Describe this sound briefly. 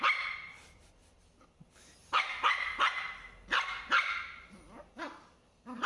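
Shih Tzu puppy barking, sharp high barks in repeated bursts of two to four with short pauses between.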